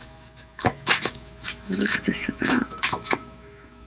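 A tarot deck being shuffled by hand: a quick run of papery card slaps and rustles, starting about a second in and stopping near the three-second mark.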